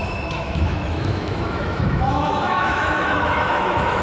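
Footballs being kicked and bouncing on a sports-hall floor, echoing in the hall, with children's voices calling out from about two seconds in.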